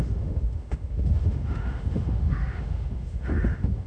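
A crow cawing: a series of calls starting about one and a half seconds in, roughly one a second, over a steady low rumble.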